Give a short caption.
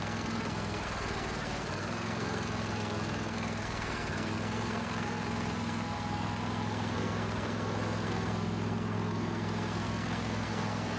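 Briggs & Stratton 22 hp overhead-valve V-twin lawn tractor engine running steadily, with a spark plug wire pulled off so one cylinder is dead.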